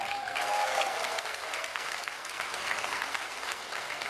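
An audience applauding, a dense, steady clapping of many hands in a hall that carries on until speech resumes.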